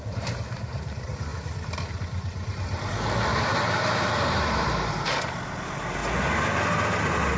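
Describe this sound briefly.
Mahindra Scorpio's engine labouring under load as the SUV climbs out of a dirt trench.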